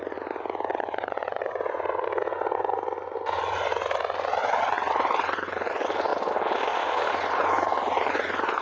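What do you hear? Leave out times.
MV-22 Osprey tiltrotor aircraft with its proprotors and turboshaft engines running: a steady rotor noise whose tone keeps sweeping up and down as the aircraft moves.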